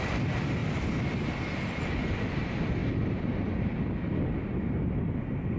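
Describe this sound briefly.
N700-series Shinkansen high-speed train passing at speed over a concrete viaduct: a loud rushing rumble with a steady high whine.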